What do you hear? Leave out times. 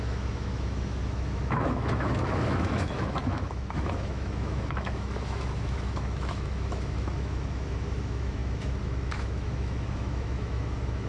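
Takeuchi mini excavator's diesel engine running steadily while it digs out rock and silt and loads a dump truck.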